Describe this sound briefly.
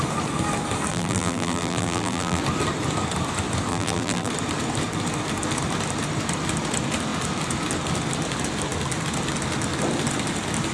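00-scale model train running along the layout track: a steady rolling noise of small wheels on rail with fine, rapid clicking over the rail joints.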